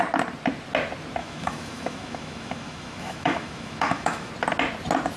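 Leatherman Bond multi-tool being handled, its metal implements clicking and clacking: a quick cluster of sharp clicks near the start, a few lighter ticks, then another cluster a little after halfway.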